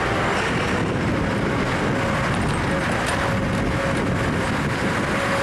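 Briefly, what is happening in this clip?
McCormick tractor's diesel engine running as it pulls a loaded flatbed trailer out and drives past close by.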